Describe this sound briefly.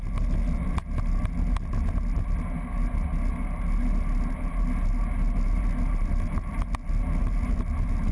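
Wind buffeting a bike-mounted action camera's microphone while riding: a loud, steady low rumble.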